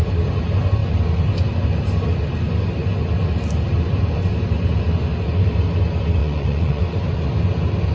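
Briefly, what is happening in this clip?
Tractor engine running steadily while towing a set of Cousins field rollers, a continuous low rumble that does not change.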